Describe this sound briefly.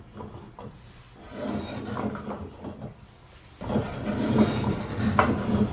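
Hand-worked plastic staircase lift of a toy marble run, its stepped plates sliding against each other with rubbing and clacking as the balls are raised step by step. It comes in three bursts, the last the loudest.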